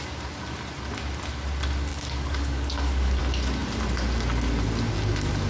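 Sliced tempe sticks deep-frying in hot oil in a wok: a steady sizzle with many scattered sharp crackles and pops, over a low steady hum.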